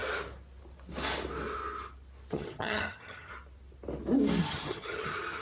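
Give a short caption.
A man breathing hard under exertion: irregular sharp exhales and quick inhales, some with a short strained voice sound, as he works through a heavy set.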